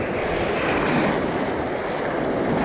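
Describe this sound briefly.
Rushing white water of the Nile's rapids, a steady dense rush, with wind buffeting the microphone.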